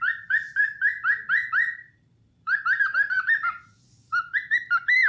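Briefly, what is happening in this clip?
Cockatiel whistling.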